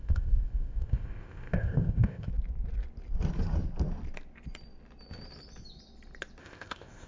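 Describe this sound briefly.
Bengal cat crunching dry kibble from a stainless-steel bowl, a steady run of small crunches.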